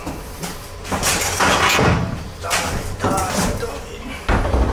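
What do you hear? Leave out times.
Metal clunks and knocks of an aluminum winch box being lowered into a cutout in an aluminum trailer floor and shifted into place.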